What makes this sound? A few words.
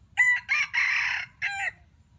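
rooster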